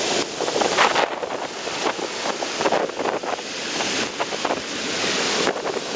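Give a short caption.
Rough surf breaking and washing up over a sandy beach, a continuous rushing wash of water, with wind buffeting the microphone.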